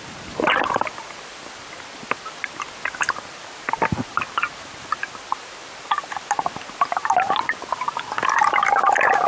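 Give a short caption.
Underwater gurgling and bubbling with scattered clicks, picked up by a diving camera in its housing.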